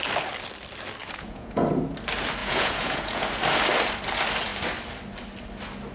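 Brown paper bag crinkling and rustling as it is handled, in a run of crackly bursts that grow loudest partway through and then die away.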